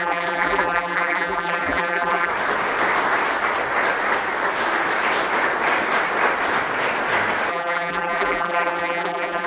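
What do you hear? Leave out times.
Audience applauding, many hands clapping in a dense, steady patter that neither swells nor fades.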